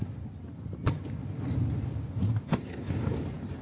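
Aerial fireworks shells bursting: two sharp bangs about a second and a half apart, over a steady low rumble.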